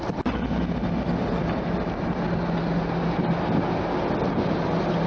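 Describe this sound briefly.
Steady road and running noise of a car driving slowly, heard from inside the cabin, with wind noise on the microphone.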